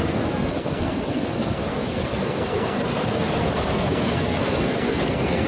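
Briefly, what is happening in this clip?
Rough sea surf in a storm: waves breaking and foamy water rushing up the shore in a steady roar.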